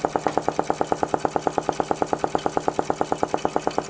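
Homemade Stirling engine running fast, giving a steady, rapid clacking of about seven beats a second.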